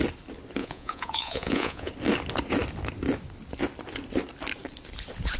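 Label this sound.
chip eating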